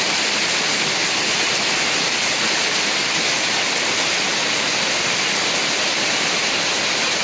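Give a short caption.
Small waterfall splashing down onto rocks, a steady rush of falling water that holds an even level throughout.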